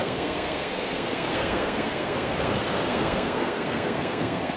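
Steady rushing sound of ocean waves, swelling a little in the middle and easing off near the end.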